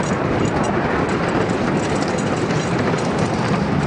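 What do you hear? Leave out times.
Train of the Scenic Railway, a wooden side-friction roller coaster, running over its wooden track. It makes a steady, loud rolling noise with quick, irregular clattering.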